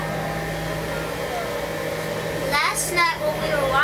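Steady rushing wind-and-water noise with a constant low hum aboard a sailboat under way. Brief bits of a child's high voice come about three seconds in.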